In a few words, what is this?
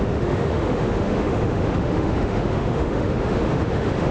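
wind noise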